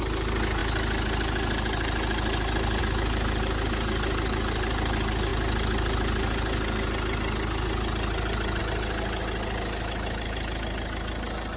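A tipper truck's Iveco 2.3-litre 16-valve four-cylinder diesel engine idling steadily.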